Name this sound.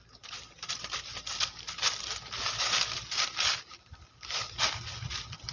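rustling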